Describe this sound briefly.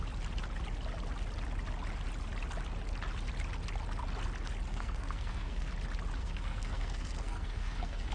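Double-bladed kayak paddle dipping and pulling through calm water, with water splashing and trickling off the blades as the kayak is paddled steadily along.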